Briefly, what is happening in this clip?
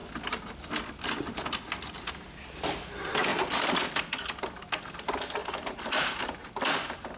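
Small screwdriver backing screws out of a plastic printer control panel: irregular light clicks and scrapes of the metal tip in the screw heads, with the plastic housing knocking as it is handled.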